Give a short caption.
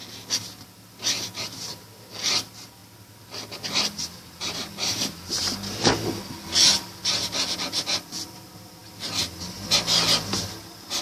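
Pen scratching on paper in short, irregular strokes: faint handwriting.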